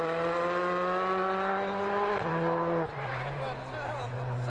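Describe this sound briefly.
Rally car engine revving hard on a stage.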